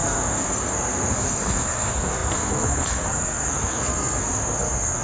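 Steady high-pitched chorus of insects, a continuous shrill trill, over a low rumble with a few faint crunches.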